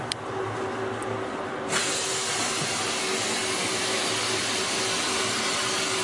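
Steady hum and whine of a standing double-deck railway coach, joined about one and a half seconds in by a sudden loud, steady hiss of air.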